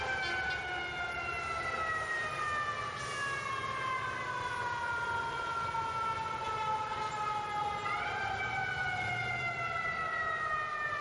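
Mechanical siren on a fire department emergency vehicle, spun up quickly at the start and again about seven and a half seconds in, each time winding down in a long, slowly falling wail. Steady city traffic rumble underneath.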